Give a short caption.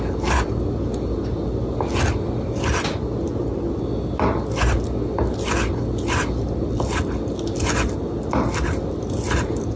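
Chef's knife dicing cooked chicken thigh on a wooden cutting board: irregular light knocks of the blade striking the board, with a few sharper chops among them.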